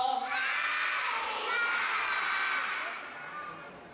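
A crowd of children shouting out together in answer to the singer, a loud massed cry of high voices that fades away near the end.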